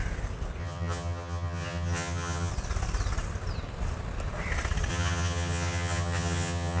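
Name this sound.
outdoor ambience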